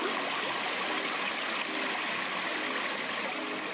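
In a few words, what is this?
stream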